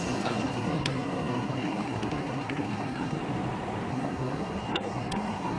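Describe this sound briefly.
Steady road and engine noise inside the cabin of a moving Toyota Corolla.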